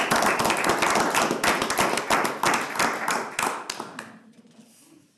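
Applause: a roomful of people clapping, thinning out and dying away about four to five seconds in.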